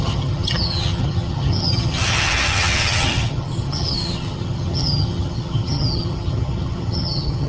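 A small bird calling: about six short, high chirps that fall in pitch, roughly one a second, over a low steady background rumble. A brief hiss of about a second comes in about two seconds in.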